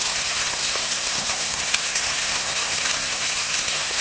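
Steady rush of river water running over rocks in a shallow riffle.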